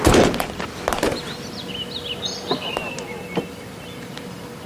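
A dull thump, then a second one about a second later, followed by quiet outdoor background with a few faint chirps.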